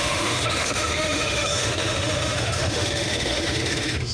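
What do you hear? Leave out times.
RC crawler's electric motor and gear drivetrain whirring as the truck drives over pine straw.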